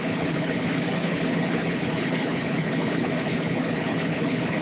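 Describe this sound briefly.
Helicopter in flight, heard from inside the cabin: a loud, steady drone of rotor and engine with a thin, constant high whine over it.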